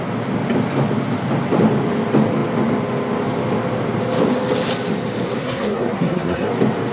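Kintetsu electric train running, heard from inside the car: a steady rumble with scattered wheel clicks over rail joints and a brief hiss midway. A motor whine comes in about halfway and falls in pitch near the end as the train slows.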